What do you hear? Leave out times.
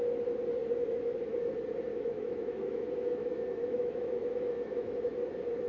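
Steady, low underwater-ambience drone played through a TV's speakers, even in level throughout.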